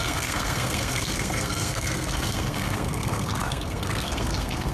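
Fish soup pouring in a steady stream from a saucepan into a clay pot, trickling over pieces of fish head and yam.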